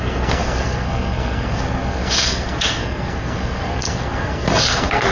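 Steady low room hum with a couple of faint clicks, then, near the end, a cluster of knocks, scuffs and low thuds as a man gets up from his chair and moves about.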